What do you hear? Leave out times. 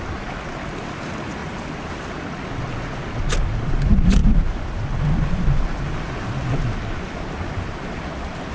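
Dry grass and twig kindling catching and burning in a stone fire pit: a steady hiss with scattered sharp crackles.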